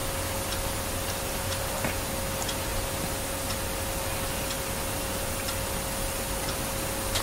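Small humidifier running with a faint steady hum, with light ticks scattered unevenly through it.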